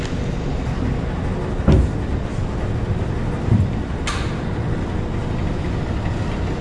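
Steady low rumble and hiss aboard a small fishing boat, with one knock about one and a half seconds in and a sharp click about four seconds in.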